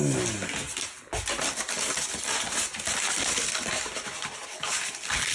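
Crinkling and rustling of a crumpled plastic sheet being handled, with a few sharp crackles.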